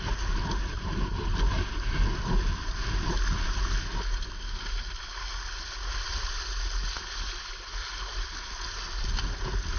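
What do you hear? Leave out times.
Sea kayak's bow cutting through choppy sea: a steady rush and splash of water along the hull, with a low rumble of wind on the microphone.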